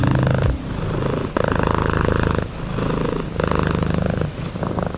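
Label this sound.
cat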